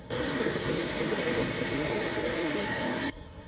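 Jet airliner engines at takeoff power: a steady rush with several held tones. It cuts in sharply about half a second in and cuts off sharply just before the end.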